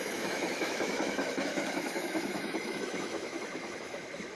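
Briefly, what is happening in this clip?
Exo commuter train of bi-level passenger coaches passing close by.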